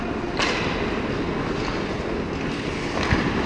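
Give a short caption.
Ice hockey skates scraping and carving on the ice around the net, with several sharp scrapes and clacks of sticks and puck over a steady rumbling noise.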